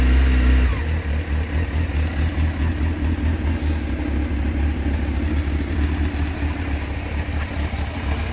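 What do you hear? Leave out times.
Honda CBF 600 N's inline-four engine running at raised revs.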